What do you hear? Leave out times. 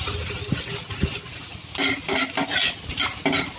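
Chopped garlic sizzling in melted butter in a wok while a spatula is stirred through it, scraping and tapping against the pan.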